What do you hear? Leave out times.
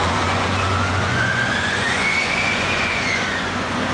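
Heavy diesel earthmoving machinery running: a Liebherr R992 hydraulic excavator and a loaded Caterpillar 769C haul truck pulling away.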